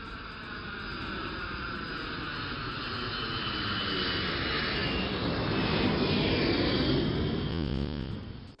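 Twin-engine jet airliner on landing approach, passing low overhead. The jet engine noise swells to a peak midway, and the engine whine falls in pitch as it goes over. The sound then fades and cuts off near the end.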